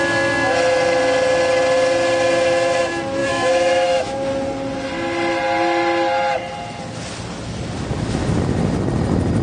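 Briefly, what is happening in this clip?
Ships' horns and steam whistles blowing a salute.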